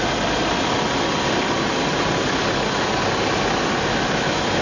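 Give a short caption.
Steady machinery noise of a coil car mat production line running: an even rush of sound with a faint constant hum, no distinct knocks or events.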